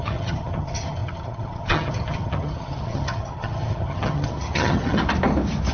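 Hands working a rubber upper radiator hose back onto the thermostat housing neck of a small-block Chevy 350: scattered clicks and rubbing, with a sharper knock about two seconds in and a longer stretch of handling noise near the end.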